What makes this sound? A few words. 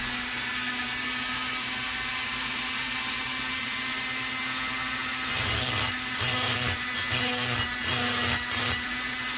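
rotary tool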